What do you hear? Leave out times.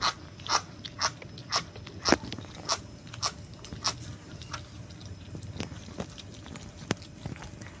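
Kittens chewing sticky steamed shark meat.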